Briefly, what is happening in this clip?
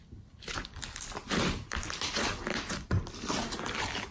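Hands squeezing, poking and stretching a large mass of slime mixed with clay, making irregular wet squishes and sharp clicks, some much louder than others.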